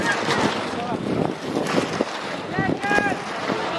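Wind rushing over the microphone, with players and spectators shouting briefly a couple of times.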